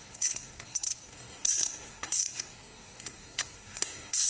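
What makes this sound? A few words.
ratchet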